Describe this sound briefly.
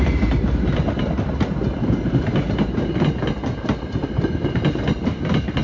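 A diesel commuter train's horn sounds the grade-crossing warning, long, long, short, long, as it approaches, with a crossing bell ringing steadily underneath.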